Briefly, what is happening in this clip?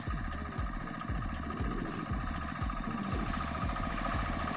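Single-cylinder diesel engine of a two-wheel walking tractor running steadily under load with a regular low chugging, as it pushes a straw-gathering rake through cut rice straw.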